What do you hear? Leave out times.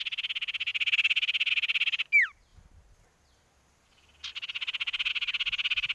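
Common iora calling.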